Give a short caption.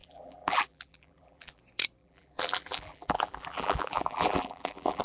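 Plastic shrink-wrap being torn and crumpled off a trading-card box.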